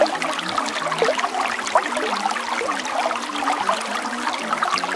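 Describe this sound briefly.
Steady trickling and splashing of running water, like a small stream, continuous and even throughout.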